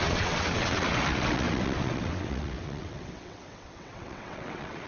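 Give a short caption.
Small ocean waves breaking and washing up on a sandy beach.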